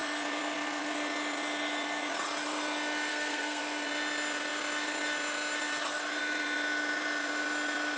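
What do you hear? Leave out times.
Electric heat gun running steadily with a fan hum and the hiss of hot air, shrinking heat-shrink tubing over a high-voltage cable.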